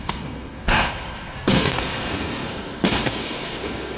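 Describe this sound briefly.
Aerial firework shells bursting overhead.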